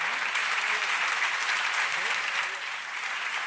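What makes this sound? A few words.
applause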